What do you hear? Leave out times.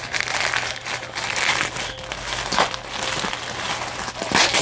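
A tightly wrapped parcel being unwrapped by hand.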